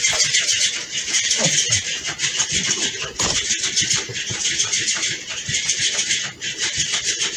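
Motorised flopping-fish cat toy running: a steady mechanical buzzing whir with fast fine ticking as its fabric fish body flips and flaps.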